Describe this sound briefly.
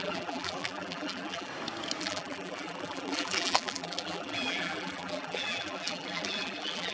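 Dry leaf litter rustling and crackling.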